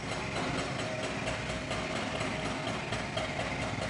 Ben Yehuda Street while demolishing a building from a balcony in the 3rd floor.
recorder by zoom f1. friday noon.
8 May, 12:00